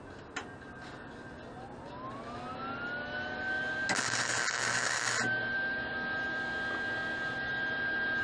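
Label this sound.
MIG welder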